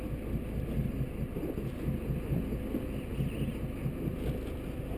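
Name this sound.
boat motor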